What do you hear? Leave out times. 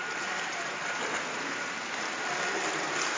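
Splashing of a child's flipper kicks at the surface of an indoor swimming pool, over a steady wash of pool water noise.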